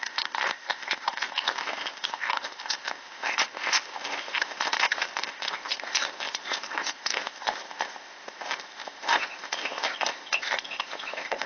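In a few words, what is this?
chisel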